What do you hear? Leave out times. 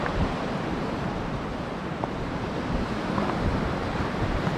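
Wind blowing across the microphone.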